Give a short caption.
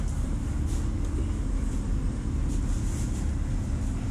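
Steady low rumble and hum of the cargo ship's engines running underway, heard from the wheelhouse.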